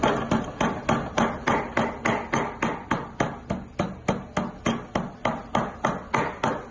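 Large cleaver chopping raw meat on a wooden chopping block, hand-mincing it: an even run of sharp chops, about three a second, that stops just before the end.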